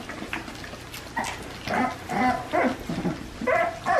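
American bully puppies, about three and a half weeks old, whining in short high cries, about two a second, starting about two seconds in and growing louder near the end. Before the whining, faint clicks of the puppies chewing raw chicken.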